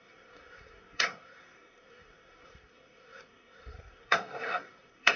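A metal spoon stirring and scraping shredded chicken around a frying pan, with a sharp clack of metal on the pan about a second in and a quick run of louder scrapes and knocks near the end.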